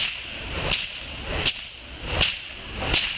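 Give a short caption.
Burning fire whip cracking.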